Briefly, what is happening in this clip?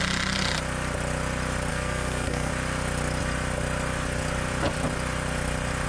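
A portable generator's engine running steadily underneath, while a cordless DeWalt impact driver drives screws into pine boards in several short bursts of motor whine and hammering.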